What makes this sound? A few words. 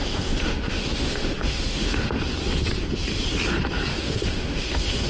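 skis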